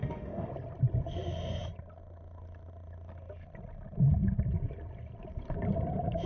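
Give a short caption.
A diver's regulator breathing underwater.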